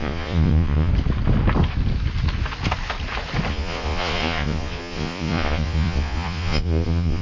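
Wind buffeting an action camera's microphone while a mountain bike is ridden fast over a dirt trail, with the bike's rattles and knocks over the rough ground. A single sharp click about seven seconds in.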